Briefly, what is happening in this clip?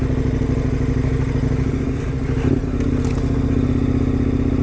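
KTM 1090 Adventure R's V-twin engine running steadily as the motorcycle is ridden over a bumpy dirt trail.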